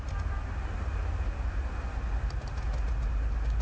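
Steady low rumbling background noise with a few faint clicks.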